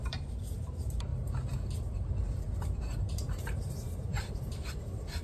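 Irregular small metal clicks and scrapes from a pipe wrench turning a threaded fitting onto a galvanized steel pipe nipple, over a steady low rumble.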